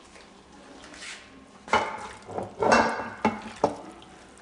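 Browned beef cubes scraped from a skillet into a slow cooker's crock with a silicone spatula: a few knocks and scrapes of pan and spatula as the meat slides and drops in. They start about two seconds in and are loudest around the three-second mark.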